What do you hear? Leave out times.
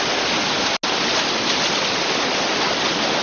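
Whitewater rapids rushing loudly around a raft running them.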